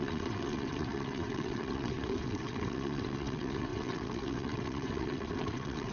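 Chicken stew simmering under a glass lid: a steady bubbling hiss of the pan on the heat.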